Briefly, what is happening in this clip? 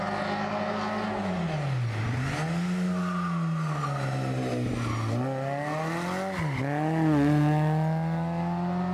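Racing car engines accelerating hard uphill, the pitch rising and dropping back at each upshift.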